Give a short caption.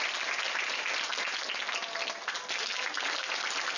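Audience applause: many hands clapping together, holding steady and dense.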